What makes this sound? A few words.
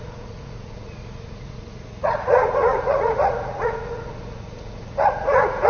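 animal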